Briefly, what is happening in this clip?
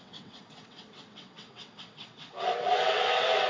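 Steam locomotive approaching with a quick, even exhaust chuff.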